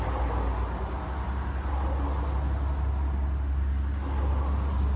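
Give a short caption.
A car being driven: a steady low rumble of engine and road noise, with a few brief swells.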